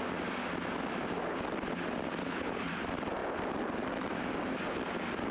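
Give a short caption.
Loud, steady cabin noise of a Piper Seneca twin-engine piston aircraft in flight, the engines and propellers at added power for a steep turn, mixed with airflow over the cockpit. A thin, high, steady whine runs through it.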